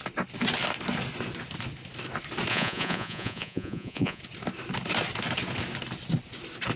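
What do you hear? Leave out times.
Dried pasted blocks of gym chalk being crunched and crumbled: an irregular run of crisp crunches and crackles, with a few sharper, louder snaps.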